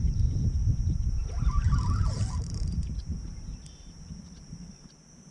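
Wind rumbling on the microphone, fading after about four seconds, with a bird calling about two seconds in.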